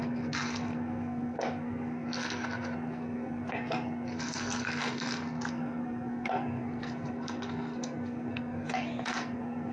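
Ice cubes dropped by hand into a glass blender jar of peach milkshake: about ten scattered sharp clinks and knocks over a steady low hum.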